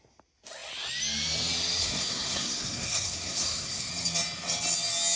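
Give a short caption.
Homemade RC robot's spinning saw blade cutting through weeds and brush: a steady motor hum with a high rasp as the blade bites into stems.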